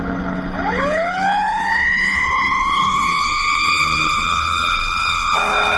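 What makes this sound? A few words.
fire truck siren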